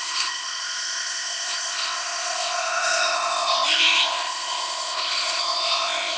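Vevor 2000 psi electric pressure washer's motor running with a whine that shifts in pitch, dropping about three and a half seconds in and wavering after.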